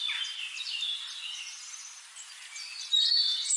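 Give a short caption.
Songbirds singing.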